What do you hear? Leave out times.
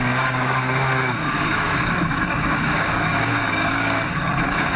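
Dirt-track modified race car's V8 engine running hard at racing speed, heard from inside the open cockpit. The note holds steady.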